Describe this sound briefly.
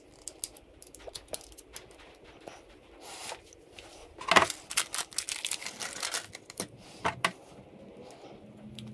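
Hands working small hardware on a wooden workbench: irregular light clicks and rattles of small screws and fittings and a small screwdriver on an RC servo, with a few louder clatters.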